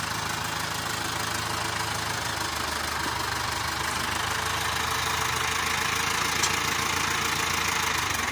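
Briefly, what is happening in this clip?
International Harvester 584 tractor's four-cylinder diesel engine running steadily.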